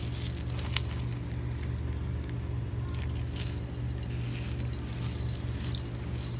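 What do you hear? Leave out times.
Steady low hum under faint rustles and small clicks of the camera being handled.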